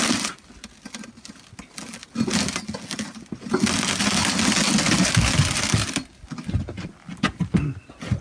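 Scraping, rustling and knocking as a Say-Mak SPH-60 power hammer is pushed across rollers by hand, in bursts of a second or two, with scattered short knocks near the end.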